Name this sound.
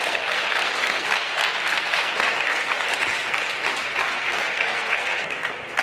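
applause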